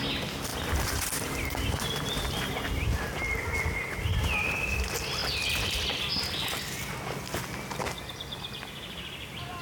Beselich-Niedertiefenbach, Deutschland - walk in the forest
Summer evening, wlking in the forest near village, ambience
(Sony PCM D50, Primo EM172)
3 July 2015, 21:00